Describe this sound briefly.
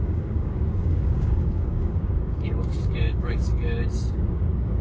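Cabin noise of a Citroen Dispatch 1.6 BlueHDi diesel van on the move, a steady low engine and road rumble.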